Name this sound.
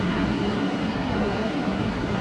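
motor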